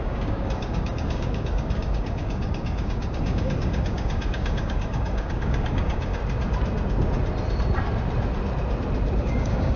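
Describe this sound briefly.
City street ambience: steady traffic running past, with the continuous low rumble of passing cars and trams.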